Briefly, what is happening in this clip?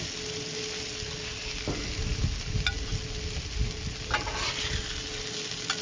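Walleye fillets sizzling on a hot Blackstone flat-top griddle.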